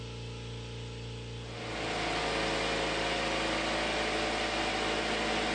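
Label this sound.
air compressor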